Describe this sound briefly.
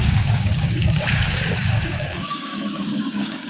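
Battered chicken pakora pieces deep-frying in hot oil in a steel kadai, sizzling steadily.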